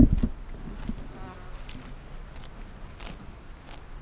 Soundscapes > Nature
Bears eating sedge meadow, Silver Salmon Creek
Coastal Brown Bears eating sedge meadow at Silver Salmon Creek, Alaska. You can hear humans walking around the tin trailers and ATVs
Alaska, Meadow, Bears, Eating